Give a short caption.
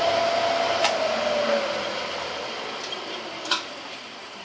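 Bridgeport milling machine's end mill climb-milling a slot in a solid aluminum block at 700 rpm: a steady whir with one constant tone and a hiss of cutting.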